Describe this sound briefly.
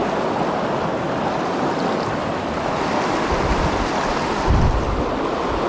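Mountain stream rushing steadily over a rocky riffle.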